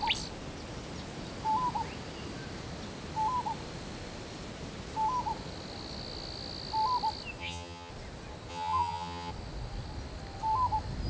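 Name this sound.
bird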